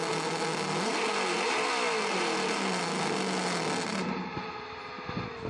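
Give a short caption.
Simulated engine sound from a Traxxas On-Board Audio module's speaker.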